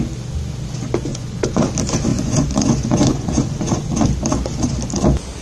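Screwdriver turning out a screw from the plastic back cover of a CRT television: an irregular series of small clicks and scrapes, a few sharper ones standing out.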